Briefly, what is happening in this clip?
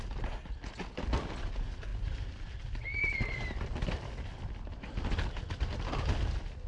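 Downhill mountain bike ridden fast over a rough dirt trail: wind buffeting the camera's microphone with a heavy rumble, and the bike rattling and knocking over bumps and roots.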